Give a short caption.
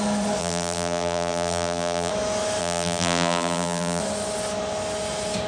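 Anyang 31.5 kJ CNC hydraulic closed-die forging hammer striking hot metal in the die.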